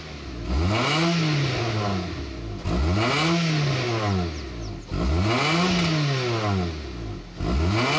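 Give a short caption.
Honda Prelude 5G VTi's 2.2-litre VTEC four-cylinder, heard at the tailpipe through its original exhaust manifold and catalytic converter, being revved in neutral.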